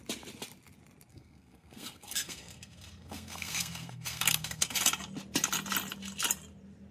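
Scattered light clicks and clatter of parts being handled in a workshop. Near the end a steady hissing noise starts abruptly and keeps going.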